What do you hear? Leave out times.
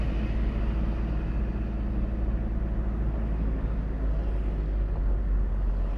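Car driving on a road, heard from inside the cabin: a steady low engine and road rumble.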